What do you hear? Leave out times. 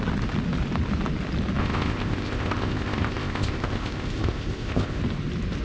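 Steady rain falling on an umbrella overhead: a dense, even hiss of drops, with now and then a single sharper, louder drop hitting the canopy.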